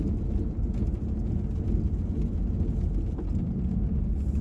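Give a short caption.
Car cabin noise while driving: a steady low road and engine rumble.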